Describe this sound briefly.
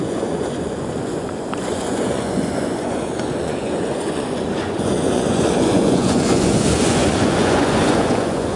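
Small sea waves breaking and washing over shallow water at the shoreline, with wind on the microphone.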